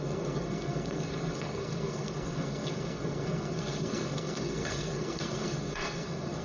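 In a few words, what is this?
frying pan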